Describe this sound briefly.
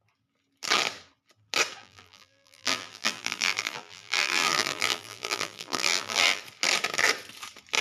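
Clear packing tape being pulled off and black bubble-wrap plastic crinkling and tearing as a parcel is unwrapped by hand. It comes in irregular bursts.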